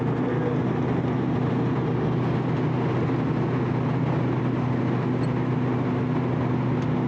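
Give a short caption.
Airliner cabin noise in level flight.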